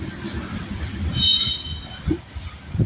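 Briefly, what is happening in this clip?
Kansas City Southern freight train of covered hopper cars rolling past at close range: a steady rumble of wheels on rail.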